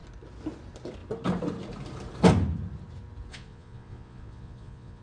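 Small items being handled and rummaged through on a workbench: a few light clicks and rustles, then one sharp knock about halfway through and a faint tick a second later.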